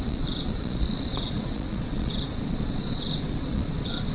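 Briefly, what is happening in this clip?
Crickets chirping steadily.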